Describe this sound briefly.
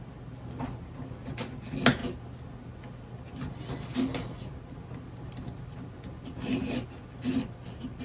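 Small plywood parts of a wooden mechanical model kit being pressed and fitted together by hand: scattered light clicks and taps with soft rubbing of wood on wood, a few sharper clicks standing out.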